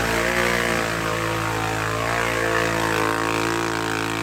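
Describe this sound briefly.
Can-Am Outlander ATV engine held at high revs as the machine churns through deep mud with its tyres spinning.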